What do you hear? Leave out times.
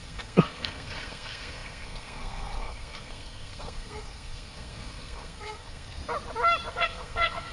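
Geese honking.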